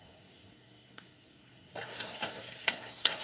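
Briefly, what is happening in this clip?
A utensil stirring and scraping mashed potato filling around a pan as salt and spices are mixed in.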